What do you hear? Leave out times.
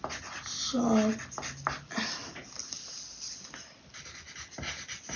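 Pencil writing on paper: a quick run of faint scratching strokes.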